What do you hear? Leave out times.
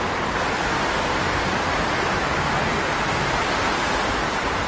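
Small waves breaking and washing up a sandy beach, a steady hiss of surf.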